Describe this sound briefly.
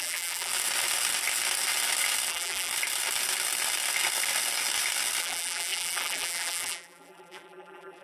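Electric arc welding on a cracked sheet-steel siren horn.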